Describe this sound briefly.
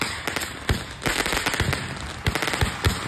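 Rapid clusters of sharp cracks and pops, one burst after another at short irregular intervals.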